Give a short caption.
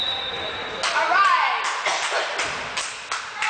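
Voices shouting in a gym.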